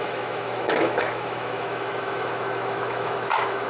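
Steady low electrical hum over a workbench, broken twice by short clicks or clatters of small objects being handled: once about a second in and again near the end.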